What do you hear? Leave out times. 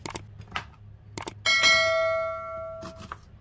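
Chef's knife peeling and chopping an onion on a plastic cutting board.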